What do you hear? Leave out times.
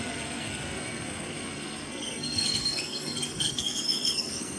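Electric multiple unit running along the platform.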